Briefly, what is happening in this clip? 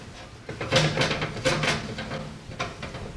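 Screwdriver backing out the small screws that hold a 120 mm rear exhaust fan in a PC case, and the fan being worked loose.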